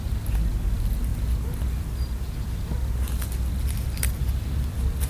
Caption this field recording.
Collecte de graines accroupi sous le savonnier du Jardin Vagabond, quelques insectes dans la haie, oiseaux discrets de passage, une travailleuse du jardin circule avec sa brouette, la conversation s'engage. bouscarle au loin. Beaucoup de moustiques je m'en tire avec une dizaine de piqures et quelques morts par claque!